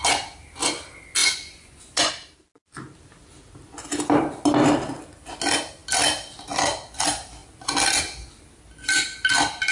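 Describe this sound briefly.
A small tool clicking and tapping lightly against a painted glass bottle as gold paste is dabbed on.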